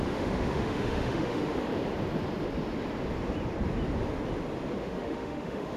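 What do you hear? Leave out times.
Small ocean waves washing in over the shallow reef and sand at the water's edge, a steady surf rush, with wind on the microphone.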